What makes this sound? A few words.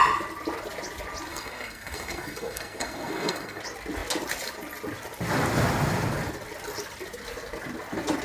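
washing machine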